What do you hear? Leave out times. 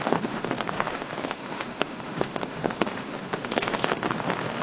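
Steady rain falling, heard as a constant hiss thick with small, close drop taps.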